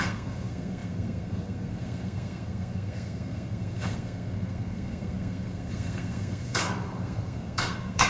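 Dry-erase marker scratching and tapping on a whiteboard in a few short strokes, most of them in the last three seconds, over a steady low background hum.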